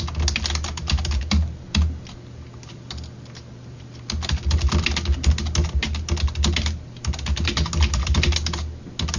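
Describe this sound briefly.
Computer keyboard typing in quick runs of keystrokes.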